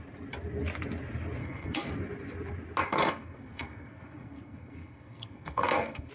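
A spatula scraping and knocking against a metal pot and tray while sticky cooked rice is scooped out: a few separate clinks and scrapes, the loudest a little past two and a half seconds in and another about five and a half seconds in.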